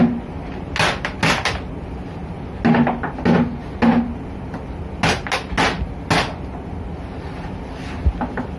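A clear plastic jar slapped by hand and plastic water bottles knocked together: about a dozen sharp, irregularly spaced hollow knocks and clicks, some with a low thud.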